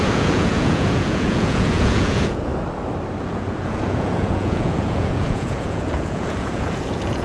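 Ocean surf breaking and washing against the rocks below, with wind buffeting the microphone. About two seconds in, the hissing wash drops away, leaving a duller rumble of surf and wind.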